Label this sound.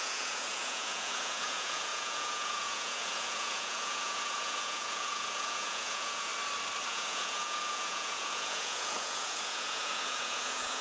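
electric drill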